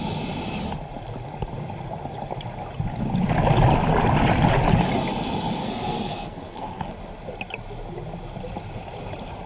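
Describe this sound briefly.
Scuba diver breathing through a regulator underwater.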